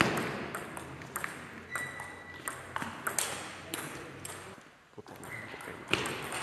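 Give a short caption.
Table tennis rally: the ball clicking sharply off the paddles and bouncing on the table in quick succession.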